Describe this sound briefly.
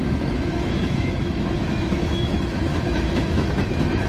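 Freight train of coal hopper cars rolling steadily past over a grade crossing: a continuous rumble with the clatter of steel wheels on the rails.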